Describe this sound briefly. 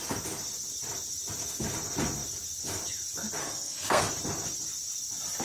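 Sliding storm shutters (amado) and windows being pushed open by hand.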